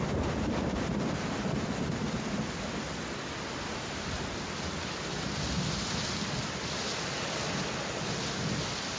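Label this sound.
thunderstorm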